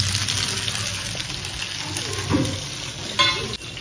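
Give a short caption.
Food frying in hot oil in a pan, sizzling steadily while it is stirred.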